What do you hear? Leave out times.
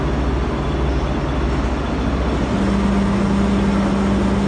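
Screw air compressor with booster running, a steady machine hum with a low rumble and held tones.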